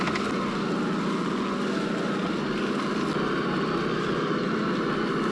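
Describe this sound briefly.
Traxxas TRX4 RC crawler, driven by a Hobbywing AXE brushless motor, running over dry fallen leaves: a steady rustle and crunch of leaves under its tyres, with the drivetrain running underneath.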